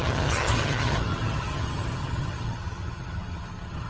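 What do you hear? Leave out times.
Heavy diesel earthmoving machinery running, with a continuous low engine drone. Dense clattering and knocks fill the first part.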